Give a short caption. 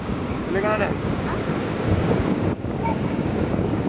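Surf breaking on the beach, with wind buffeting the microphone.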